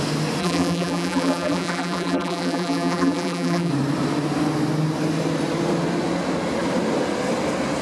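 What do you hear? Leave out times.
Munich U-Bahn trains of the older A-series stock running through an underground station.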